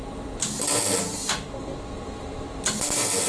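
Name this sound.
welder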